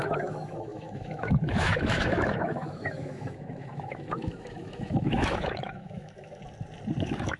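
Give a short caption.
Underwater breathing through a scuba regulator.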